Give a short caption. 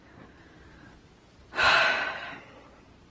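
A woman's breathy sigh.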